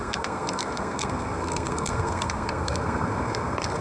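Four-engine Airbus A340's jet engines at takeoff power, heard from far off as a steady low rumble. Many short sharp clicks are scattered irregularly over it.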